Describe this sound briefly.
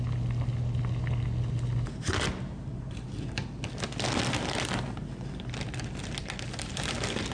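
Doenjang jjigae boiling hard in an earthenware ttukbaegi, a crackly bubbling that comes in loud spells.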